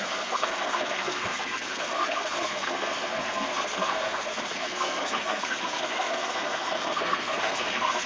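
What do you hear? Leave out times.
Chenda drum ensemble playing a fast, unbroken roll of stick strokes, dense and steady throughout.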